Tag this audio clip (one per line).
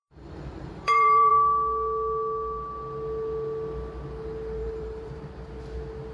bell
Gong